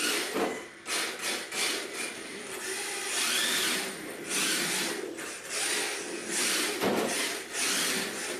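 HSP 1/10 brushless RC drift car driving on a tiled floor: the brushless motor whines in repeated throttle surges, with short lulls about half a second in, around four seconds in and about six and a half seconds in, as its hard drift tyres slide across the tiles.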